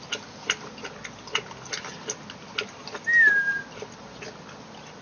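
Staffordshire bull terrier lapping water from a stainless steel bowl: irregular soft clicking laps, about two or three a second, which die away about two-thirds of the way through. A little past halfway, a single short high whistle-like note, falling slightly in pitch, is the loudest sound.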